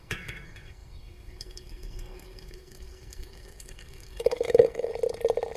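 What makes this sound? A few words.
pouring water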